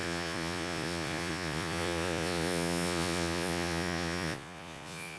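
Street traffic noise with a motor vehicle engine running close by, a steady low hum under a dense roar. It cuts off abruptly about four and a half seconds in, leaving quieter background.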